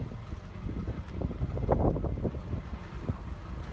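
Wind buffeting the microphone outdoors: an uneven, gusting low rumble with no clear pitch.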